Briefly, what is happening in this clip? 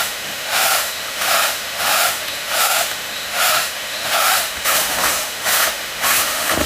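A broom made from a bundle of twigs sweeping bare dirt ground.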